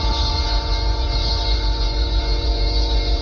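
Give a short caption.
Horn of CN's EMD SD75I locomotive 5641 sounding the grade-crossing signal (long, long, short, long) as several steady chord tones over the locomotive's running diesel engine.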